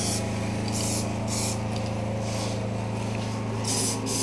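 Aerosol can of black spray paint being sprayed in a series of short hissing bursts, roughly two a second, over a steady low hum.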